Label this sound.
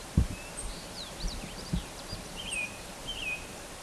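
bird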